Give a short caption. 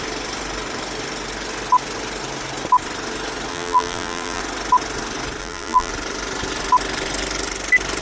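Film projector running with a steady mechanical clatter under a countdown leader's beeps.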